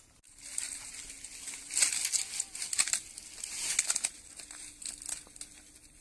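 Dry crackling and crunching as something brittle is crushed and handled, with sharper snaps about two, three and four seconds in.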